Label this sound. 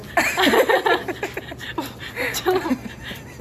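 laughter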